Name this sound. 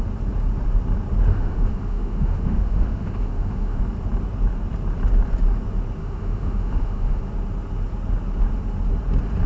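vehicle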